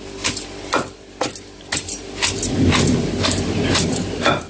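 A pestle pounding onions and spice masala in a stone mortar, with sharp knocks about two a second. The onions are being pounded only coarsely into the masala, not ground to a paste. A low rumble rises in the background during the second half.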